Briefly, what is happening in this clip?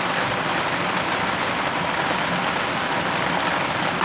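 Steady rain falling: an even patter, with now and then a single louder drop ticking out of it.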